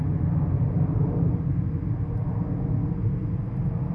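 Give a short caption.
Airbus A319 twin-engine jet airliner passing overhead while climbing at about 4,500 ft.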